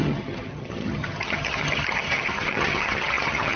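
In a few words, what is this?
crowd applause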